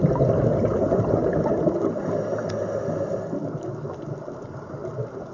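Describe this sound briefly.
Underwater scuba breathing.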